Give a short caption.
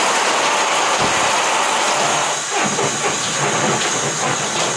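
Shower running steadily, water spraying and splashing onto soaked denim jeans and the bathtub, with a few small knocks.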